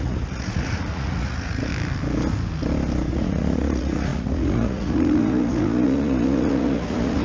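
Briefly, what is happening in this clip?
Motocross dirt bike engine under hard riding, its pitch climbing and dropping again and again, with wind rushing over the helmet-mounted microphone.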